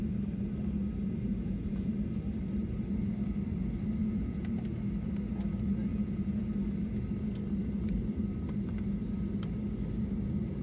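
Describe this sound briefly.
Airliner cabin noise while taxiing.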